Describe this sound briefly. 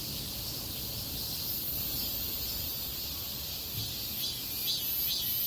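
Cicadas singing in a steady, high-pitched chorus.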